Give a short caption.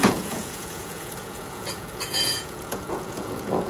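Halved cherry tomatoes sizzling steadily in a steel frying pan on a gas hob.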